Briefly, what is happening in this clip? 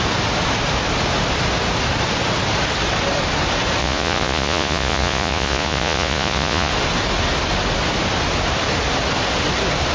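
Waterfall rushing: a loud, steady roar of cascading water that does not change.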